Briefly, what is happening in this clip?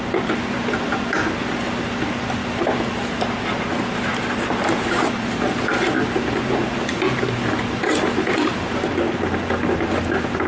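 Scattered light clicks and taps of a Tamiya 1/14 Volvo FH16's hard plastic cab body being worked down onto the truck's chassis by hand, over a faint steady hum.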